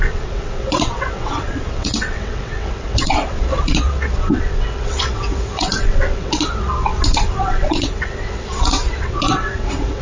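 Computer mouse clicking: about ten sharp, short clicks at uneven intervals, with a faint steady hum underneath.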